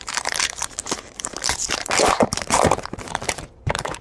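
A foil trading-card pack wrapper being torn open and crinkled by hand: a run of irregular rips and crackles, loudest a little past the middle.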